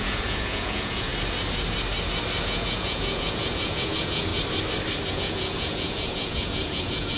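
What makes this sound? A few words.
cicada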